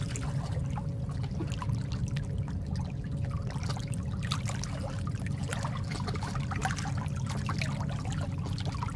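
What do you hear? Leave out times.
Seawater sloshing and splashing.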